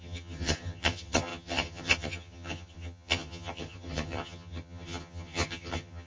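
Scattered light clicks and taps, irregularly spaced, as long screws are fed in and turned by hand into the car's centre-console radio trim.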